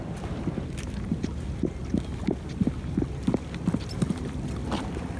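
Footsteps on an asphalt road, short even steps at about three a second, over a steady low rumble.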